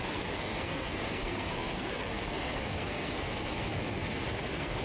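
Water rushing steadily over a small concrete spillway and churning into the pool below.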